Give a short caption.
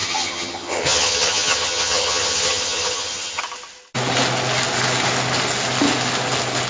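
Chunks of beef sizzling in coconut oil in a non-stick kadai, stirred and scraped with a wooden spatula, with small clicks of the spatula against the pan.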